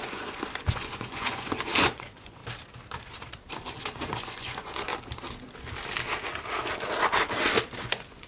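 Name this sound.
packing paper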